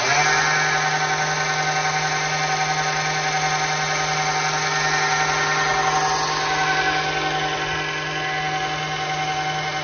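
Sears Craftsman combination belt and disc sander switched on with a click, its motor spinning up over about a second and then running with a steady hum.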